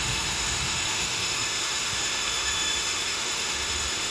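Black+Decker cordless drill running at a steady speed with a constant whine, its bit drilling out a rivet that holds a side strap tab on a fencing mask.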